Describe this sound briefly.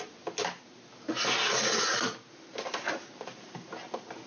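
Fiskars sliding-blade paper trimmer: a few clicks as the paper is set against the rail.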